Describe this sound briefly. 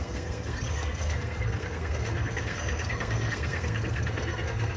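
Bus engine drone and road noise heard from inside the cabin of a moving bus, steady and low-pitched.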